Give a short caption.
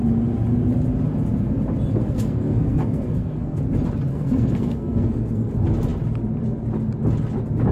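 Hino RK8 coach's diesel engine running while the bus drives, a steady low drone whose pitch rises and falls as the engine speeds up and slows. A few short knocks or rattles are heard over it.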